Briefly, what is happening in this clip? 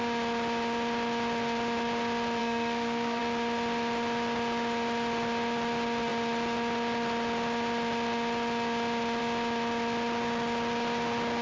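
Steady hiss with a constant, unwavering hum and its overtones, holding one pitch and one level throughout.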